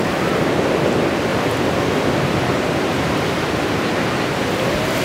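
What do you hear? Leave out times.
Ocean surf washing and breaking on a shallow beach: a steady rushing wash of waves.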